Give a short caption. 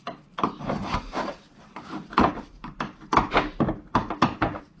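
Hand-held carbide scraper rasping old sealant off a metal casing, in runs of quick back-and-forth strokes broken by short pauses.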